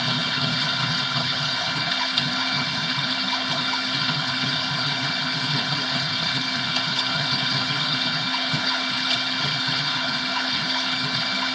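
FDM 3D printer at work: its stepper motors give a steady high whine over a repeating low buzzing pulse as the print head moves back and forth laying down filament.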